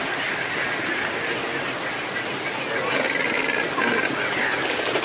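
Steady background hiss of an outdoor pond, broken about three seconds in by a brief, harsh, rapidly pulsed call from a water bird.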